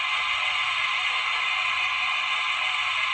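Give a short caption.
Small electric motor and gearing of a radio-controlled 7mm-scale model crane running with a steady whir as the crane slews.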